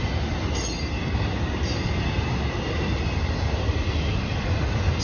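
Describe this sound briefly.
Florida East Coast Railway intermodal freight cars rolling past: a steady low rumble of steel wheels on rail, with a faint high wheel squeal throughout and a sharp click now and then.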